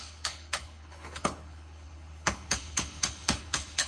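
Hammer striking a steel brake caliper bracket to knock the old brake pads out of it: sharp metallic blows, a few spaced ones at first, then a quicker run of about six near the end.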